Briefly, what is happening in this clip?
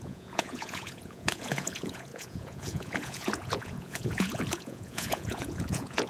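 Choppy lake water splashing and lapping close to a small boat, with wind on the microphone.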